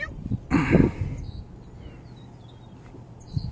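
A dog being brushed vocalizing: a short sound near the start, then a louder, longer one about half a second in that slides up and down in pitch, and a quieter one near the end.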